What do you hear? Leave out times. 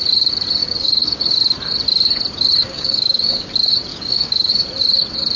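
Crickets chirping in a steady, even rhythm of high pulses that runs on without a break.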